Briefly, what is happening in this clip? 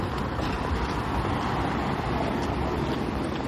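Wind buffeting the microphone over the steady sound of road traffic.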